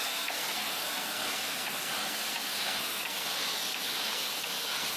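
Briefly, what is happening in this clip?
Envelope window patching machine running steadily: an even mechanical hiss and rumble with a regular light clicking from its moving parts.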